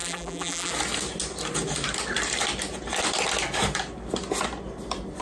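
Cardboard cornstarch box and the paper bag inside it being opened by hand: irregular crinkling and small clicks of paper and card, a little louder partway through.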